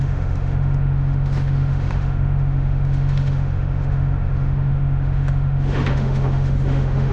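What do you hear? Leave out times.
A fishing boat's engine running steadily.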